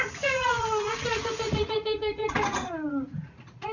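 A baby's long, drawn-out high vocal sound, an excited squeal-like vowel held steady for about three seconds that falls in pitch at the end.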